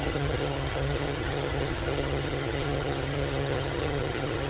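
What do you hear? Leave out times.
Ship's engine-room machinery running with a loud, steady drone: a deep hum and several constant held tones, unchanging throughout.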